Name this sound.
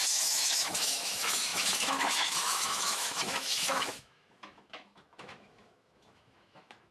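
air blow gun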